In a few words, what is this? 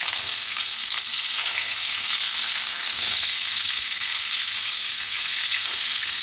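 frying steak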